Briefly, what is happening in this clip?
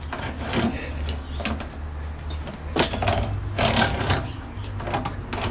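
Homemade mini lathe carriage being wound along the bed by its spoked handwheel through the rack-and-pinion feed: irregular metal clicks and rubbing of the gear and slides, over a low steady hum.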